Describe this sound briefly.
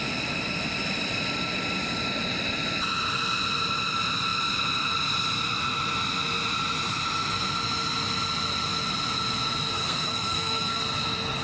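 B-2 Spirit's jet engines (General Electric F118 turbofans) running at idle: a steady high-pitched turbine whine of several tones over a rushing roar, shifting slightly in tone a few times.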